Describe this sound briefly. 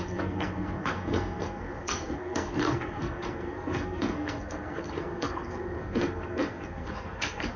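Close-up eating sounds from food eaten by hand.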